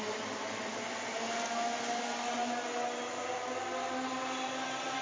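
Class 315 electric multiple unit pulling away, its traction motors giving a whine that rises slowly in pitch over the steady rumble of the train.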